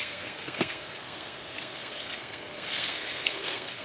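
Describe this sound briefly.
A steady high-pitched insect drone, with scattered short rustles and knocks as the flysheet fabric is handled and pulled on the ground.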